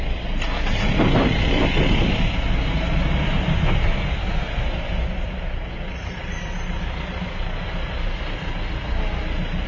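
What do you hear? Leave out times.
Safari jeep engines running at idle, a steady low rumble.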